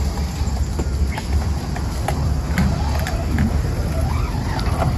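Outdoor ambience: a steady low rumble with scattered faint clicks and ticks, and a few faint wavering pitched sounds about four seconds in.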